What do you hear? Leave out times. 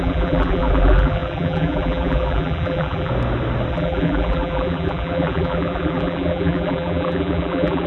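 Steady hiss from a Wyze home security camera's own audio track, with a faint steady tone and a low hum underneath.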